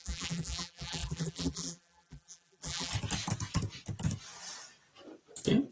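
Typing on a computer keyboard: quick runs of key clicks as a label is typed, with a short pause in the middle and a few more keystrokes near the end.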